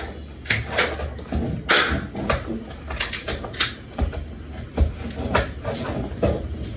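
Irregular clicks and knocks of plastic BB guns being handled, as a boy struggles to pull back and cock a spring BB pistol. One sharper, louder snap comes about one and a half seconds in.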